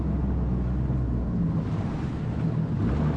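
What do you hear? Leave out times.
Jet ski engine running with a steady low rumble, mixed with water sloshing and wind buffeting the microphone.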